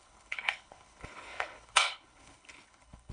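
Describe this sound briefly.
Sharp metal-and-plastic clicks as an impact socket is fitted onto the anvil of a Milwaukee M12 stubby 1/2" impact wrench and the tool is handled.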